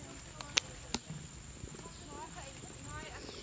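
Three sharp knocks, typical of footsteps on a wooden boardwalk, the loudest about half a second in, another half a second later and one near the end, over faint voices talking and a steady high-pitched whine.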